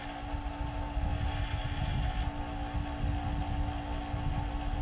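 Bench grinder motor running steadily while steel twist drill bits are held against the grinding wheel to sharpen them. A higher grinding hiss comes in for about a second, one and a half seconds in.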